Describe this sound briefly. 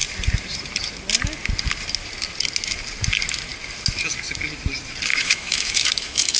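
Climbing rope being handled and pulled while a knot is tied around a pine trunk: a busy run of short rasps, rustles and clicks.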